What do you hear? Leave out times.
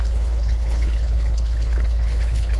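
Water trickling and splashing from a small garden fountain, with a steady low rumble underneath.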